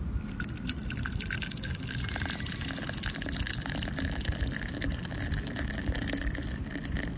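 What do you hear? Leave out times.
Liquid being poured and trickling into a vessel for karak tea.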